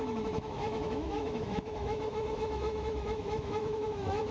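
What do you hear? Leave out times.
Motorcycle engines revving hard: several quick throttle blips that rise and fall.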